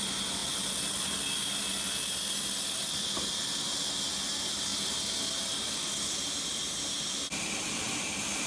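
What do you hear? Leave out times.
Band saw running steadily while resawing willow blocks into cricket bat clefts: a loud, continuous whine of blade and motor cutting wood.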